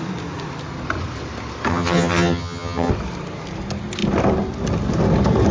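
Rear-loading garbage truck running with a steady low hum, two loud bangs about one and a half to two seconds in and a few lighter knocks after, and the truck's hum growing louder near the end.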